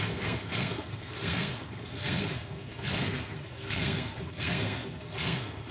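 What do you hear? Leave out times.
Chevrolet 350 small-block V8, just freed from being seized, running with open pipes and no mufflers.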